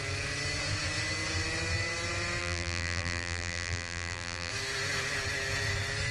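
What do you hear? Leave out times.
Rotax Max 125cc single-cylinder two-stroke kart engine at racing speed, heard from on board, its revs climbing and falling several times as the kart accelerates and slows through a lap.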